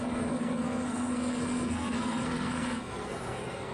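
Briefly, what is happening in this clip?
Diesel engine of a railway track maintenance machine running steadily with a low hum.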